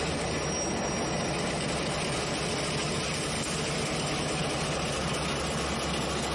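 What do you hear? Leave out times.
Diesel-electric freight locomotive engine running directly below with a steady low throb as the train starts to pull slowly out of the station.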